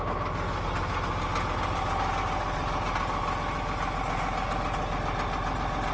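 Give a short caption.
Caterpillar D7F dozer's turbocharged six-cylinder diesel engine idling steadily.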